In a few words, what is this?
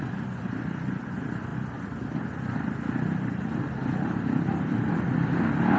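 motorcycle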